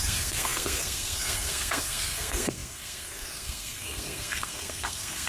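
Weedkiller spray hissing from the nozzle of a sprayer wand, with scattered light clicks. A sharp click about two and a half seconds in, after which the hiss is quieter.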